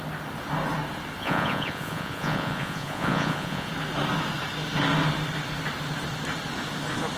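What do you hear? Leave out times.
Distant Queensland Railways C17 class steam locomotive working toward the bridge.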